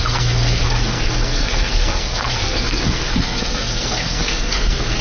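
Chicken pieces deep-frying in oil in a cast iron pan: a steady sizzle with fine crackles, over a faint low hum.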